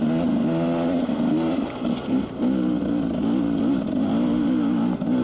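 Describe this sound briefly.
Off-road motorcycle engine under a rider's constant throttle changes while climbing a rocky trail.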